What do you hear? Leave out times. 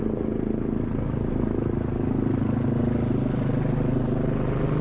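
Helicopter hovering low overhead.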